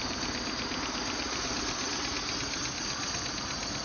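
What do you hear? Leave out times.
BMW GS motorcycle's boxer twin engine started.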